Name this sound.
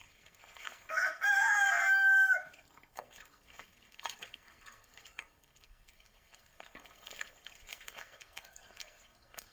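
rooster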